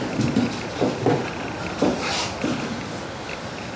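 Handling sounds as hands press an off-road UTV tyre down over wooden blocks to break its bead away from a beadlock rim: a few soft, scattered knocks and rubs in the first few seconds.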